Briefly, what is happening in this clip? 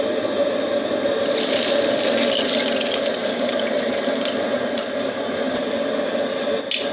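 Water running and bubbling steadily in a large cast-iron kazan cooking pot.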